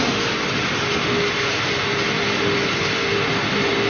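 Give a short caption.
Model train running on the layout's track: a steady rolling rattle of wheels on rail with a faint, even motor hum.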